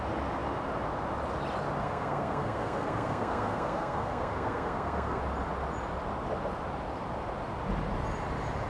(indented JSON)
{
  "title": "大圳路 Dazun Rd., Zhongli Dist. - traffic sound",
  "date": "2017-08-02 15:02:00",
  "description": "Under the highway, traffic sound\nZoom H2n MS+XY",
  "latitude": "24.99",
  "longitude": "121.23",
  "altitude": "109",
  "timezone": "Asia/Taipei"
}